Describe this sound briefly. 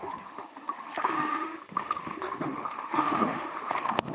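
Underwater water noise: irregular gurgling and sloshing surges against a waterproof compact camera's body while snorkelling.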